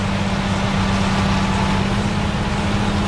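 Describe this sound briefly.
Heavy-haul truck's engine running steadily as it moves an oversize load on a multi-axle trailer: a low hum with steady tones.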